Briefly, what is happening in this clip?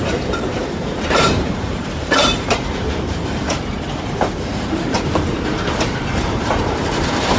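Container freight train's wagons rolling slowly past, the wheels giving irregular sharp knocks over rail joints above a steady rumble.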